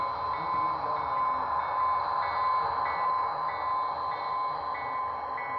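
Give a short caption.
Model diesel locomotive and boxcars rolling past on layout track.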